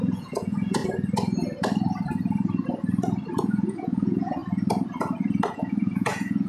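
Cleaver chopping roast duck on a thick round wooden chopping board: more than a dozen sharp chops at an uneven pace, over a steady low rumble.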